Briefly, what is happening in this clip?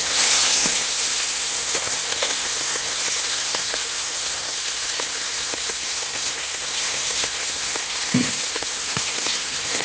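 Salmon pieces frying in hot oil in a nonstick frying pan.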